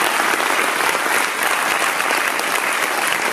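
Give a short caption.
Theatre audience applauding, with steady, dense clapping.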